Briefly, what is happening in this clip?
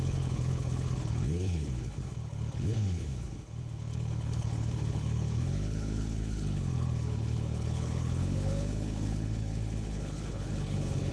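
Kawasaki motorcycle engine running at low road speed, heard from the rider's seat.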